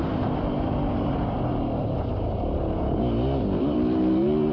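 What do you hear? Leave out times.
Yamaha YZ450F's single-cylinder four-stroke engine being ridden hard on a motocross track, its revs climbing and dropping repeatedly in two bursts with steadier running in between.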